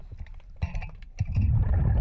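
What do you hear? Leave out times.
Scuba diver breathing through a regulator underwater.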